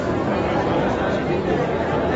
Soundscapes > Other
parents' meeting at a school
A parents' meeting at their children's school on a Friday evening in Lyon. Recorded with a ZOOM H4N pro
child, professor